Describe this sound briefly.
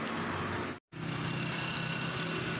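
Steady hum of vehicle engines and road traffic.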